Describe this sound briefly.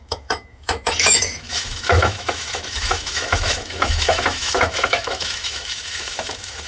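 Cup, spoon and other kitchenware clinking and knocking while instant coffee is made.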